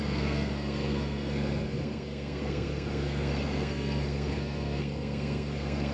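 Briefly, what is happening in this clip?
Purse-seine fishing boat's engine running steadily under way, a constant low drone over a steady rush of noise.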